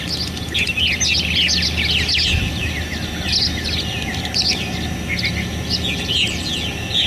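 Swallows, purple martins and tree swallows, chirping and twittering in a near-constant run of quick, high calls over a steady low background rumble.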